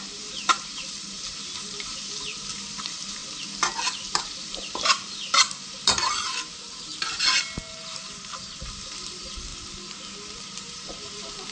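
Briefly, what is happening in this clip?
Sliced green peppers sizzling in a little oil in a frying pan, with a metal spatula clicking and scraping against the pan as they are stirred.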